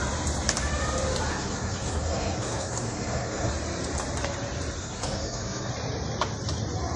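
Steady rain falling, an even hiss with scattered sharp ticks.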